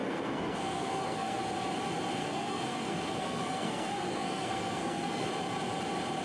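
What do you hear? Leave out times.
Steady drone inside a C-17 cargo hold in flight.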